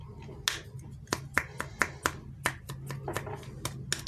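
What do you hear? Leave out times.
Fingers squeezing and kneading a rubbery ball squishy, making many sharp sticky clicks and pops as the skin grips and lets go of its surface.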